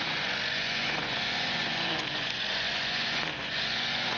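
A steady motor-like drone under a constant hiss, running without a break.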